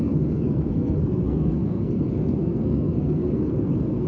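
Steady low rumble of an Airbus A320 in flight, heard inside the passenger cabin: engine and airflow noise.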